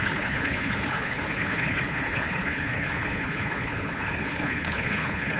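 Model diesel locomotives, an RS11 and an RSD-4, running with Tsunami sound decoders: a steady recorded diesel engine sound from the small on-board speakers, mixed with the wheels rolling on the track. A few faint clicks come near the end.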